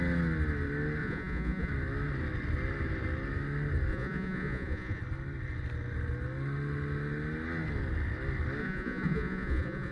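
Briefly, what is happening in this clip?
Ski-Doo Summit 850 snowmobile's two-stroke twin engine under way, revving up and down with the throttle.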